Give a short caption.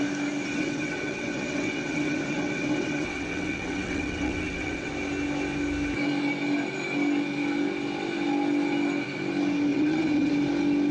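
Heavy-duty electric spice grinder-mixer running steadily with a high whine.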